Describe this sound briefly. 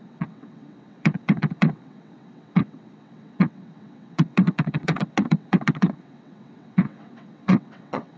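Computer keyboard typing: short, irregular bursts of keystrokes with brief pauses between them.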